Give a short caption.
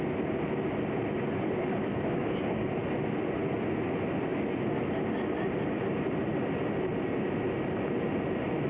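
Cabin noise of an Airbus A320 in flight, heard from a seat just ahead of the right engine: a steady, loud rush of IAE V2500 turbofan and airflow noise with a faint steady hum.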